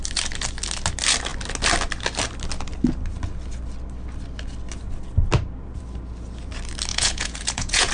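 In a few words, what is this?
foil wrapper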